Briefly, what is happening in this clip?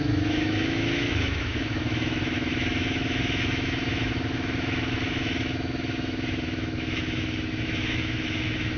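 Honda Hawk motorcycle engine pulling away.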